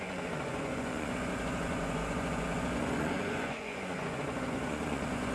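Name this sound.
outboard motor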